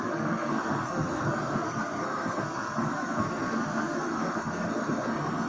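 Steady background noise, an even hiss with a low rumble under it, unchanging throughout, with no speech.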